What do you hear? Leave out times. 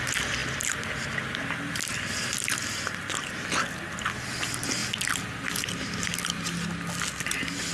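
Close-miked chewing of a mouthful of rice and fish curry.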